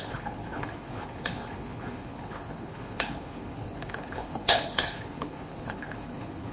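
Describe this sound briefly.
A steel ladle stirs thick green gram dosa batter in a stainless steel pot, mixing in the salt. Scattered clinks of metal on metal sound about a dozen times.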